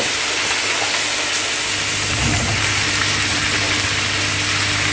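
Onions and curry powder frying in oil in a stainless steel pan, sizzling steadily under a heap of freshly added raw chayote cubes.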